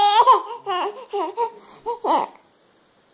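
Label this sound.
baby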